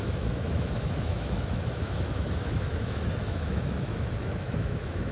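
Steady low rumble and rushing wind noise of a car driving at speed, a dense noise with no distinct knocks or tones.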